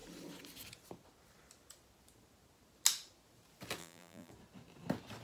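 Handling noises at a desk: light rustling, then scattered clicks and knocks, the sharpest one about two and a half seconds in, as a tool is reached for and picked up.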